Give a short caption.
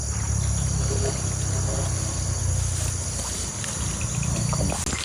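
Insects chirring steadily in a high, even tone.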